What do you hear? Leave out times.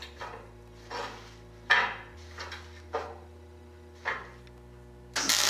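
Two tack welds on steel plates.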